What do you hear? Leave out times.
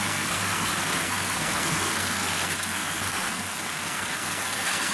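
Stream water rushing steadily.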